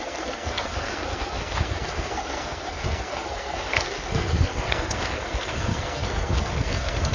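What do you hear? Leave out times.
Shallow river rushing over stones, a steady hiss with gusts of low rumble on the microphone and a few small splashes.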